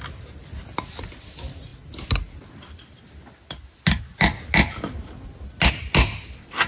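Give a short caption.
Claw hammer striking, nailing wooden sticks onto a wooden post: a few separate blows.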